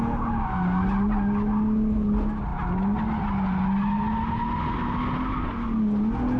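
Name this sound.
drift car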